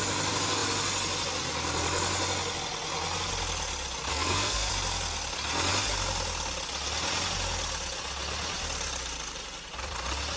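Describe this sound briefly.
Off-road vehicle's engine running under load while fording deep river water, exhaust vented through a tall raised pipe.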